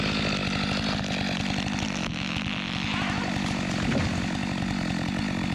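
Stihl MS 462 two-stroke chainsaw engine idling steadily with its throttle released.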